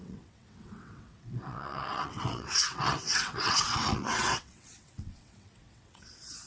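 Squeezed Tombow liquid glue bottle with a needle-nose tip, sputtering and hissing as air and glue spurt through the tip while a bead of glue is laid along a card panel. The noise is loudest from about one and a half to four and a half seconds in, and a few light clicks come near the end.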